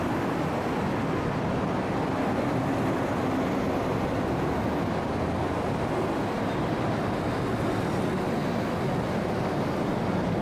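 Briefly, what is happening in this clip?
Loud, steady rumbling noise of a container freight yard.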